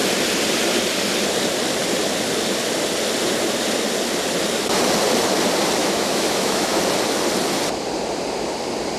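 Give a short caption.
Waterfall rushing as it cascades down a series of mossy rock steps, a steady loud wash of water noise. Its tone and loudness shift abruptly a few times.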